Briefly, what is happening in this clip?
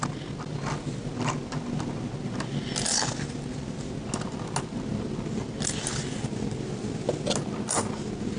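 Metal coins clicking and clinking against one another as they are set by hand onto coin stacks. The clicks are sharp and come at irregular intervals, with short pauses between them.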